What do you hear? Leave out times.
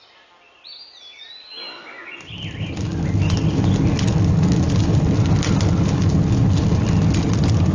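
Birds chirping, short rising and falling calls.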